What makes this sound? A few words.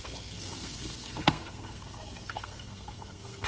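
deep fryer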